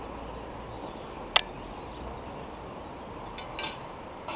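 A single sharp click about one and a half seconds in, then a few fainter clicks near the end, over a steady low background hiss.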